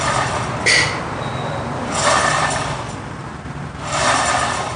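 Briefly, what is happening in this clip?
Mitsubishi Canter 125 truck differential turned by hand.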